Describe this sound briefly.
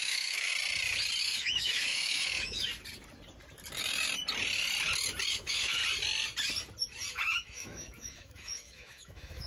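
A flock of parrots and parakeets chirping and chattering, many calls overlapping, with scattered short clicks among them.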